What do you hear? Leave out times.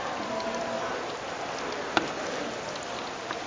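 Hot oil sizzling steadily as Korean fried food (twigim) deep-fries, with a few sharp clicks and knocks scattered through.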